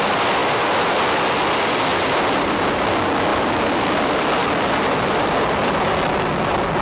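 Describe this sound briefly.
Engines of a Soyuz-U rocket at launch.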